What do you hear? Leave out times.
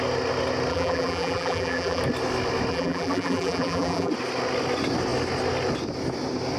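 Truck-mounted borewell drilling rig's engine running steadily while the drill rod is worked.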